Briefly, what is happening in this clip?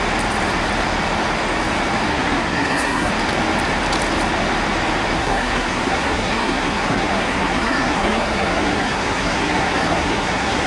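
Diesel train engine running steadily at a station.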